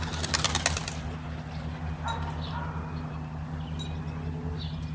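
A pigeon's wings flapping in a quick run of claps about half a second in, then a few faint high bird chirps over a steady low hum.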